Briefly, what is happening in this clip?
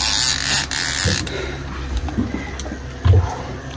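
Fishing reel's drag buzzing.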